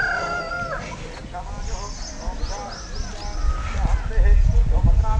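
A rooster crowing once near the start: a single long call that rises, then holds for over a second. A low rumble builds toward the end.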